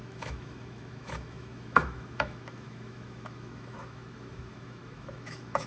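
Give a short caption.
Irregular clicks and knocks of food preparation, as utensils and containers are handled, over a steady low hum.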